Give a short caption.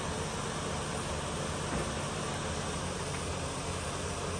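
Komatsu PC360NLC-10 excavator's six-cylinder diesel engine running steadily while the boom, arm and bucket are worked and the upper structure swings.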